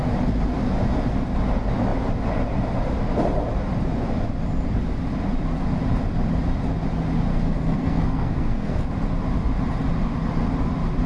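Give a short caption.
Steady running noise of a JR West 225-100 series electric train, heard from inside the car.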